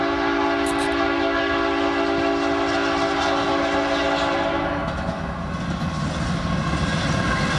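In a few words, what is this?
freight train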